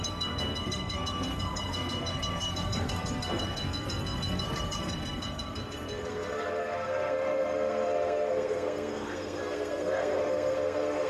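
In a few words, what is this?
steam train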